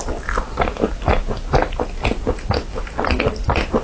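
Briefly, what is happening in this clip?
A person biting and chewing cinnamon rolls. The sound is a steady run of irregular small crunches and wet chewing clicks.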